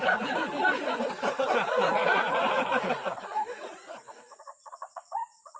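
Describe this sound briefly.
White-breasted waterhen calls.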